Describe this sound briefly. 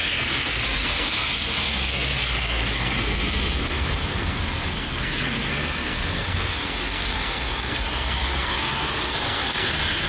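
Cars passing on a wet street, their tyres hissing on the road. Two pass-bys swell and fade.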